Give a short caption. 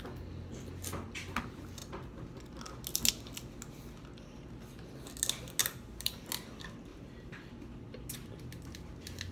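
Snow crab shells being snapped and picked apart by hand, with close-up eating and mouth sounds: irregular sharp clicks and cracks.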